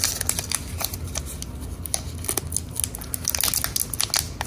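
Foil trading-card booster pack being torn open by hand, the wrapper crinkling and crackling, with a quick run of crackles near the end.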